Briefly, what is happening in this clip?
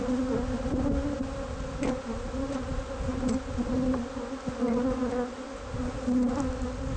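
Dense, steady buzzing of a mass of honeybees shaken off brood frames into a queen-excluder tray. It is broken by a dozen or so sharp knocks.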